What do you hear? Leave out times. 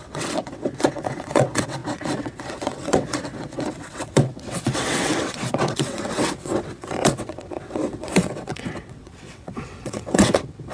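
A cardboard shipping box being handled and picked at: scattered sharp taps and clicks on the cardboard.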